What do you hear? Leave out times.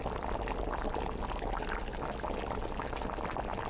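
A pot of liquid bubbling steadily at a boil, a constant crackle of small popping bubbles.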